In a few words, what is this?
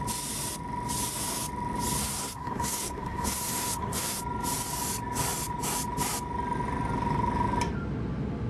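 airbrush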